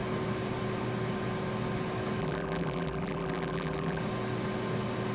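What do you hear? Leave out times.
Steady background noise: a constant even hiss with a faint steady hum under it, unchanging throughout.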